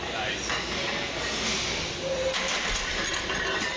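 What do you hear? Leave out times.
Metal clinks of loaded barbell plates and power-rack hardware during a heavy barbell squat, with indistinct voices in a busy gym.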